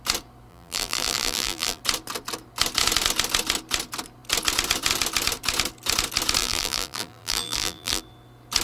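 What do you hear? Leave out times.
Mechanical typewriter being typed on: runs of rapid key strikes broken by short pauses.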